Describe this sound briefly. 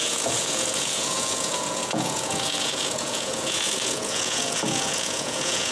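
Okonomiyaki sizzling in a hot non-stick pan, with a wooden spatula scraping and knocking against the pan several times.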